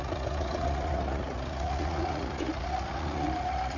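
Diesel engine of a 1977 Russian tractor running steadily. A thin whine above the low drone slowly wavers up and down in pitch.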